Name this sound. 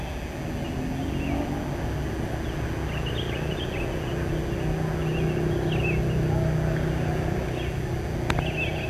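birds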